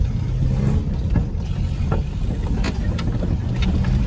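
Car engine and road noise heard from inside the cabin while driving: a steady low rumble, with a few sharp clicks or rattles.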